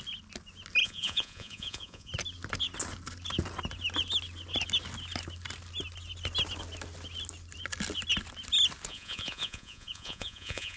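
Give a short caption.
A brood of baby chicks peeping continuously, many short high-pitched peeps overlapping, with frequent small taps and a steady low hum underneath.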